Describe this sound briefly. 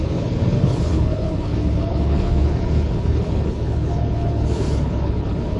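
Volvo B7 double-decker bus's six-cylinder diesel engine and driveline under way, heard inside on the upper deck: a loud, continuous rumble with whines that rise and fall as it pulls away and changes speed.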